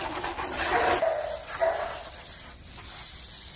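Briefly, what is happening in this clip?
Steady hissing spray of water from a hose-fed water gun, splashing onto a motorcycle's wheel and bodywork, with short animal calls breaking in now and then.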